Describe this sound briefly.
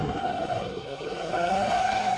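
FPV quadcopter's brushless motors and propellers whining, the pitch falling as the throttle is cut and climbing back as it is punched.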